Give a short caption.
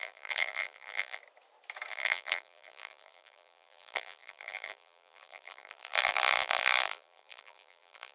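Ratchet wrench clicking in quick runs and metal tools clinking while the cover is bolted back onto a tractor's front axle hub.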